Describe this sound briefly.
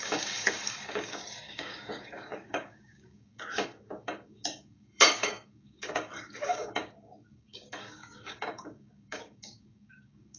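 Cashews and raisins sizzling in hot ghee in a small pan, with the spoon clinking against it as they are stirred.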